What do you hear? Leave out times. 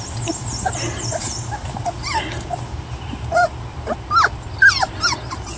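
Young Miniature American Shepherd puppies, about five weeks old, making faint, scattered short squeaks and whimpers as they play.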